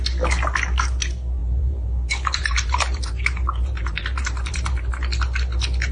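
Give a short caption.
Fingers squeezing and rubbing a soft, translucent, gourd-shaped bulb close to the microphone, making a dense crackle. It comes in several bursts with short pauses.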